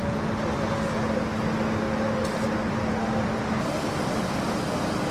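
Steady noise of freeway traffic with a steady engine hum underneath. The hum changes to a different pitch about three and a half seconds in.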